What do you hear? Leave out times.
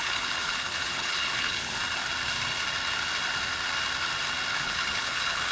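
CNC mini mill spindle running, its small end mill cutting into a brass disc: a steady whine of several tones over a hiss.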